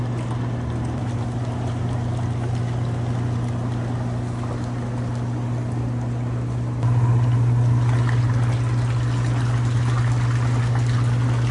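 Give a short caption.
Arctic Spas Fox hot tub with its jet pumps running: water churning and bubbling over a steady low motor hum. The level steps up and down several times.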